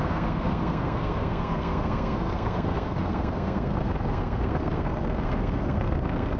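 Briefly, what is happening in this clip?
V6 outboard motor running steadily at speed as the boat planes, mixed with wind rushing over the microphone and the hiss of water off the hull.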